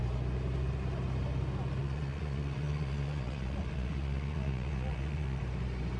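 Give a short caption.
Tractor engine running steadily while it tills a wet field.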